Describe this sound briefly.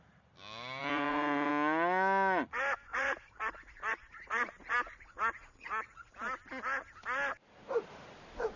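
A series of animal calls.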